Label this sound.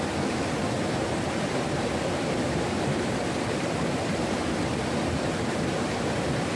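stream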